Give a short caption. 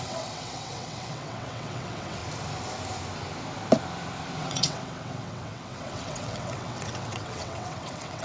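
A few sharp clicks and knocks of glass.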